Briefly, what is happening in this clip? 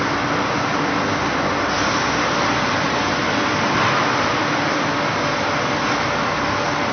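Steady drone of machinery on a quartz slab production line, with a low hum.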